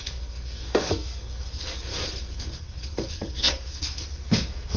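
Raccoon pelt being worked onto a wooden fur stretcher board: fur and skin rubbing on the wood, with a few light knocks scattered through.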